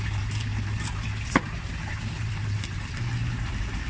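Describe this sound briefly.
A wide-bladed kitchen knife chopping vegetables on a wooden chopping block.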